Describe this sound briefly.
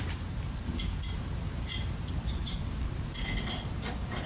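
Stainless-steel parts of an inline high-shear mixer's mixing head clinking and clicking as they are handled during disassembly, with adjustable wrenches knocking against the nut on the rotor shaft.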